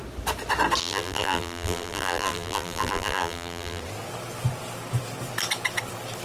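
Makeup handling noises: short clicks and taps with scratchy brush-on-powder rubbing, as of a brush worked in a plastic blush compact, then a quick cluster of clicks near the end.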